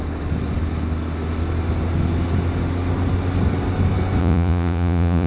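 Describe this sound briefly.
Motorcycle engine heard from a helmet camera, pulling away and accelerating up through the gears.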